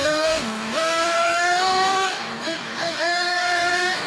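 Motor of a 1:10 Kyosho Fazer RC car running at high revs, its pitch climbing and holding as it is throttled up, then dropping off as the throttle is released, several times over, with a few quick blips about halfway through.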